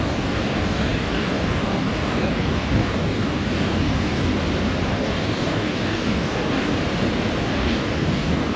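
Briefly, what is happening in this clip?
A ferry's wake churning and rushing behind the stern, with the low rumble of the moving boat underneath and wind on the microphone.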